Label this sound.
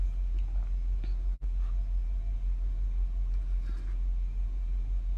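ice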